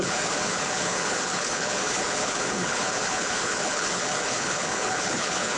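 Cooling fans of a room full of rack servers running steadily: an even rush of noise with a few faint steady tones in it.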